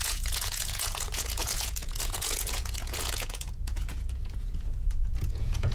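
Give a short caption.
Foil wrapper of a pack of baseball trading cards being torn open and crinkled.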